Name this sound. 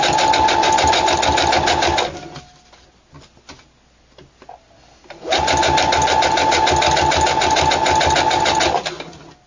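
sewing machine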